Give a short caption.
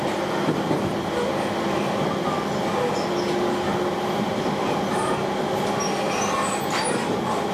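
Running noise of a JR East Joban Line electric train heard from inside the passenger cabin.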